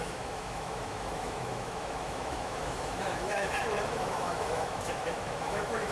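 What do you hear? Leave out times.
Toronto subway train running through a tunnel, heard from inside the car.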